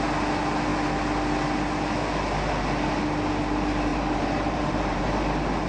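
Stalk and straw pellet production line running: loud, steady machinery noise with a constant hum from the pellet mill and its conveying equipment.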